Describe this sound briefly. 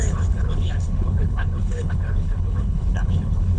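Steady low rumble of a car driving, heard from inside the cabin, with a man talking over it.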